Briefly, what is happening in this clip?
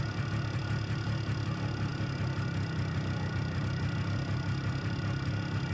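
1978 MZ TS 250's single-cylinder two-stroke engine idling after being started.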